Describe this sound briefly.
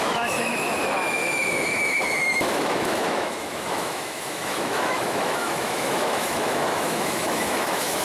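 Continuous dense hissing and crackling of many festival rockets fired along a narrow street, with three descending whistles standing out from it.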